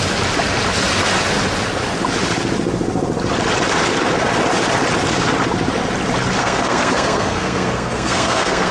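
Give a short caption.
Wind and waves at sea rushing in repeated swells.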